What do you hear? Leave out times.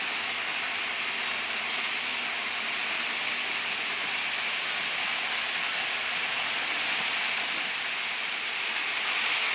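HO scale model train rolling along the track.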